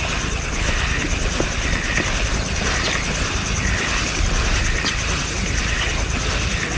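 Wind buffeting the microphone in a steady, uneven rumble, over the soft whir and faint ticking of a spinning reel as a lure is reeled in.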